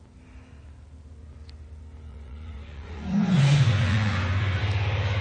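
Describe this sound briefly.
Recording of a propeller aircraft flying past, played from an exhibit loudspeaker: the engine drone builds.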